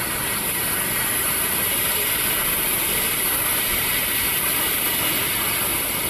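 A woman's long, steady hiss of breath pushed out between her teeth: the 'sss' healing sound of the lungs in Qi Gong, made on one slow exhalation.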